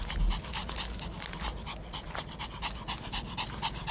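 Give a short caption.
Small Shih Tzu panting in quick, rhythmic breaths while it walks.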